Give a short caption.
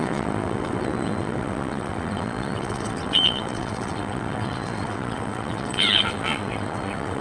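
Marsh birds calling.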